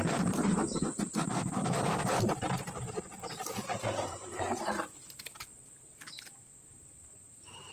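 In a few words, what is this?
rustling leaves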